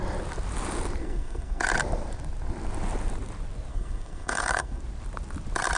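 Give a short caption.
Sony mirrorless camera's shutter firing in four short bursts of rapid clicks, each burst a few frames of continuous shooting.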